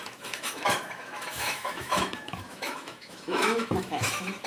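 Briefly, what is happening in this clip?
A few sharp clinks and knocks of a small utensil against a glass mug and the tabletop as instant coffee is made.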